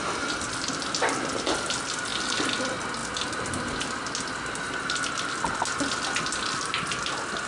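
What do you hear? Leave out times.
Water running steadily from a hose, a continuous hiss with splashing and scattered clicks and knocks.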